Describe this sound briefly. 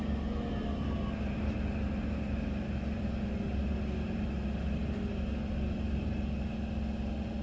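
Kawasaki Heavy Industries C151 train braking into a station.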